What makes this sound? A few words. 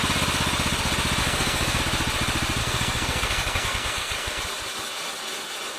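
sawmill engine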